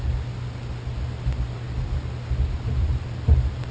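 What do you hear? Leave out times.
Soft handling noise of gloved hands and pliers working small VRO fuel-pump parts on a towel-covered table: irregular low bumps with a few slightly harder knocks, over a steady low hum.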